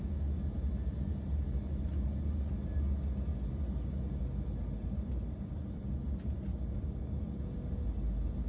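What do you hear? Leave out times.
Cabin noise inside an Embraer 190 airliner descending on approach: the steady roar of airflow and its turbofan engines.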